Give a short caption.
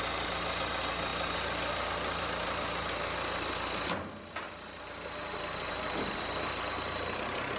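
John Deere loader tractor's diesel engine running steadily while the loader handles a seed box.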